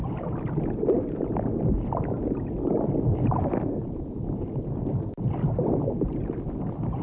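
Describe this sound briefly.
Water bubbling and gurgling.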